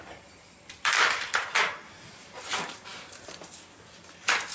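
Brief rustles and handling noises of small items and kit packaging being moved about, about five short bursts in all.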